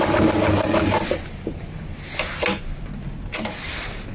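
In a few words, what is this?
sewing machine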